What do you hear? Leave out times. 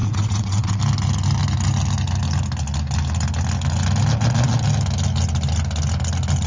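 A cart being pulled along a floor.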